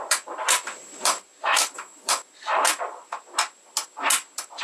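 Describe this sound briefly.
Small metal magnetic balls snapping together, a sharp click each time.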